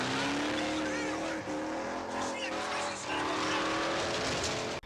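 Movie soundtrack of a car being driven hard across dirt: the engine revs with a wavering, gliding pitch over tyre skidding and noise from the dirt. It cuts off suddenly just before the end.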